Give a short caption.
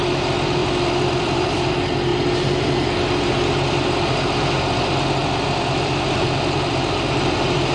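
Rail grinder's diesel engines idling steadily while the machine stands still: a loud, constant engine drone with a steady hum over it.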